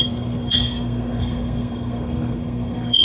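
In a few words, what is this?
cooking pot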